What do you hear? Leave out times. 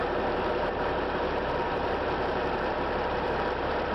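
Rear-load garbage truck's diesel engine running steadily as the truck reverses, heard from inside the cab, with a steady high tone over the engine noise.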